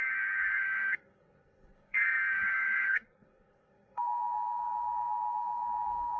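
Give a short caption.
Emergency Alert System activation for a tornado warning.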